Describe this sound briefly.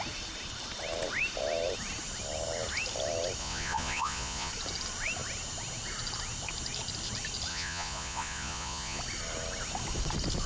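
Night chorus of insects trilling steadily.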